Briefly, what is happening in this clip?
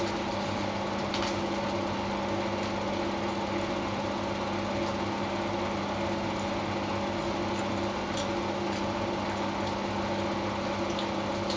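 Siemens Siwamat iQ front-loading washing machine running with its drum turning.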